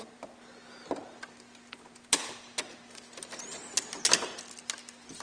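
Small flush cutters snipping the tails off nylon zip ties, a few sharp clicks with the loudest about two seconds in, among light clicking from handling the plastic parts.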